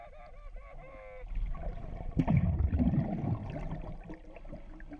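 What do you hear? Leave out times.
Underwater sound as picked up through a camera housing.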